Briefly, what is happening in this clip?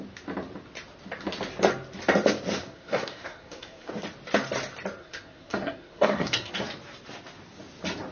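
Bicycle chain and rear derailleur being handled as the rear wheel is refitted: irregular light clicks and rattles of the chain going onto the cassette, with a few sharper knocks.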